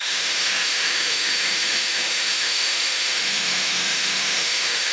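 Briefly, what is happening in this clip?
Electric drill spinning the steel-bolt worm of a homemade worm gear, driving the brass worm wheel.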